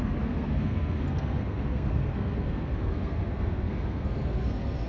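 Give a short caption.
Wind buffeting the microphone as a steady low rumble, over the even noise of a shallow river flowing.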